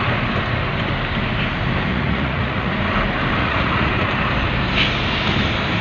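A truck's engine running steadily, heard from inside the cab, under a continuous wash of traffic and cab noise.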